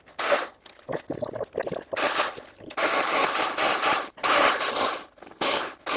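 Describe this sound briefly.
Milwaukee M18 cordless chainsaw run in short bursts as it cuts wood, starting and stopping abruptly many times.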